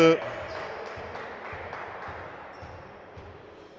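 A basketball bounced several times on a hardwood court floor, faint thuds about twice a second, as a player sets up a free throw, over a hall noise that fades away.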